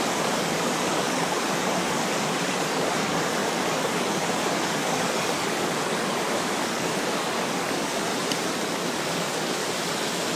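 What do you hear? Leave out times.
Steady rushing of a rocky mountain stream, water cascading over boulders.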